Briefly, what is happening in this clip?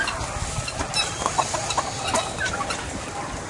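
Chickens clucking quietly on and off.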